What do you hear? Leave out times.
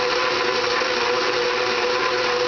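Blendtec high-speed blender running at full power, blending hemp seeds and water into milk.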